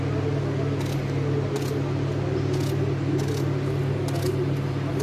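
A kitchen knife slicing pieces off a hand-held raw eggplant into a glass bowl: short crisp cuts at roughly one a second, over a steady low hum.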